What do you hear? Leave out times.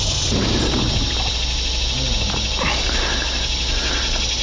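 Steady high-pitched buzzing of insects from the swamp, with a few dull knocks.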